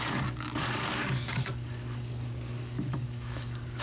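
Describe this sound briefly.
Brother hand-crank drum carder turning, its fine-toothed metal carding cloth raking through Targhee wool blended with Angelina sparkle: dry, scratchy rasping strokes in uneven bursts, some single and some in quick runs, over a steady low hum.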